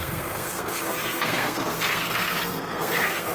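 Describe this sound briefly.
Electric pressure washer running: a steady motor-and-pump hum under the hiss of the high-pressure water jet spraying the steel offset smoker, rinsing off the degreaser.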